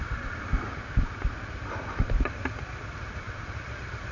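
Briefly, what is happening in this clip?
Motorcycle engine running low as the bike rolls to a stop in slow town traffic.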